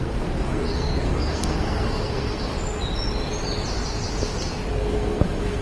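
A small songbird singing faintly: a few short high chirps, then a quick run of repeated notes about four seconds in, over a low steady background rumble.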